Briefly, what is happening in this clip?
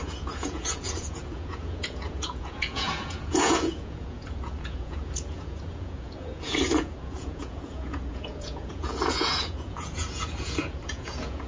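Close-miked eating sounds: knife-cut noodles slurped and chewed.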